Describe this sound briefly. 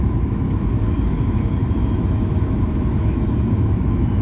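Cabin noise inside a Boeing 737 MAX 9 on final approach: a steady rush of airflow and CFM LEAP-1B engines, with faint steady whining tones.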